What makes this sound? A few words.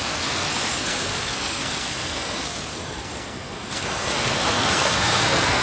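ocean waves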